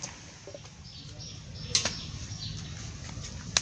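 Birds giving a string of short, high chirps, with two sharp clicks nearly two seconds apart.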